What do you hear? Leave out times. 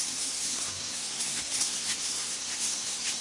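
Footsteps swishing and crackling through tall grass, fading as the walker moves away.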